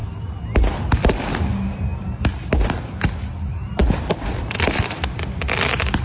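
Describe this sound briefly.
Eight-shot roman-candle-type firework tubes firing: a quick, irregular string of sharp bangs as the shots launch and burst, with several short spells of crackling between them.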